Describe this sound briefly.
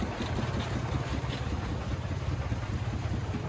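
Công nông truck's single-cylinder diesel engine running with a fast, even beat.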